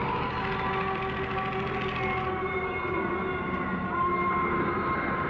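Loud, steady din of running fairground rides: a constant low hum with several long, drawn-out whining tones that drift slightly in pitch.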